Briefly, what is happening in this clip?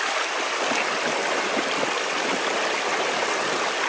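Shallow mountain stream rushing and splashing over rocks, a steady, even sound.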